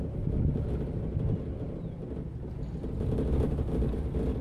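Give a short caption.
Cable car gondola running along its rope, heard from inside the cabin.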